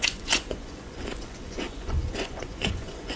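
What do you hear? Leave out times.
Close-up eating sounds of a person eating rice and mutton curry by hand.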